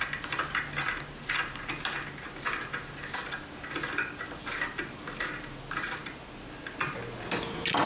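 Light metallic clicks and taps from a brass dubbing spinner being twisted on the wire of a dubbing brush, with one louder knock a little over seven and a half seconds in.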